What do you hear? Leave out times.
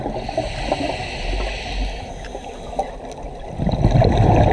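Scuba diver breathing through a regulator underwater.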